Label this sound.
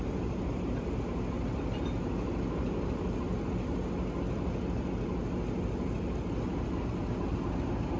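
diesel locomotive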